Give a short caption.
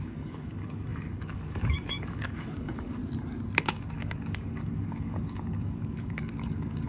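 Golden retriever chewing a raw deer rib.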